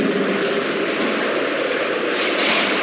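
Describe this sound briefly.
Charcoal being crushed and ground with a wooden rolling pin on a tabletop.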